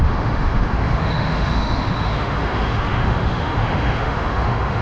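Airbus A350-1000's Rolls-Royce Trent XWB engines at low taxi power: a steady jet rumble with a faint high whine that slowly drops in pitch.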